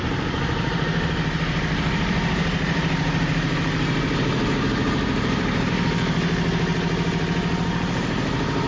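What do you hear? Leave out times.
Iseki 3210 compact tractor's diesel engine idling steadily.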